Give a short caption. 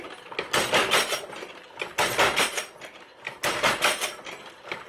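Automatic wire buckle-making machine running.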